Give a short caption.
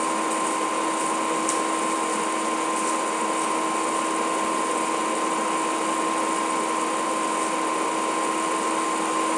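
Steady hiss of an open communications audio feed with no one talking, carrying two constant electrical tones, one low and one higher.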